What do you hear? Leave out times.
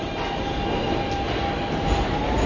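New York City subway train running along the rails in an underground station.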